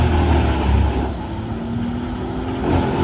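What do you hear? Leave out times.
Morbark M20R tracked drum chipper running under load.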